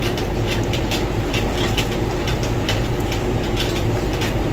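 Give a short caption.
Scattered soft clicks and small rustles from a litter of four-week-old miniature Bordoodle puppies moving, mouthing and wrestling on bedding, over a steady low hum.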